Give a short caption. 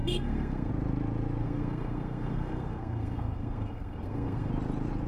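TVS motorcycle engine running steadily under way, with wind rumbling on the microphone.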